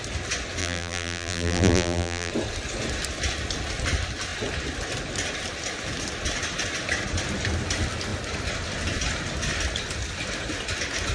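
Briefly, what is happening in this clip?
Rain and hail from a thunderstorm falling hard, a dense patter of many small impacts, with thunder rumbling low underneath.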